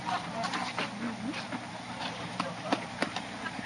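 Indistinct voices of people talking in the background, with a few scattered sharp clicks, the clearest near the end.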